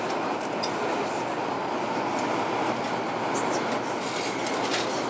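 Steady running noise of a Taiwan High Speed Rail 700T train, heard from inside a passenger car, with a few faint clicks over it.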